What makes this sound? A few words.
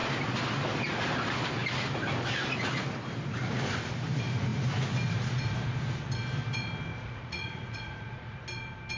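freight train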